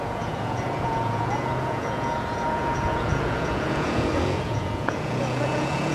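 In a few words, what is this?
ambience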